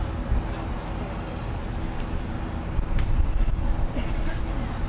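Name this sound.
outdoor ambience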